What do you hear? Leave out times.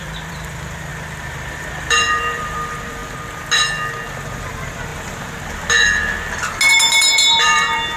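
Metal temple bells struck by hand, ringing: a few single strikes.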